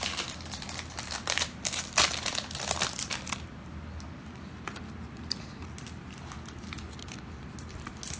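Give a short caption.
Plastic wrapper of a mini Pokémon card booster pack crinkling and tearing as it is opened by hand.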